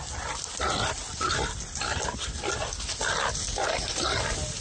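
Pig dogs grappling with a feral boar: about half a dozen short, rough grunts and growls between about one and four and a half seconds in, over scuffling.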